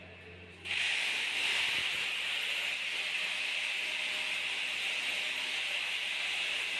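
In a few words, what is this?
handheld tool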